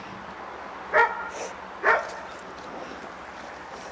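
A dog barking twice, a little under a second apart.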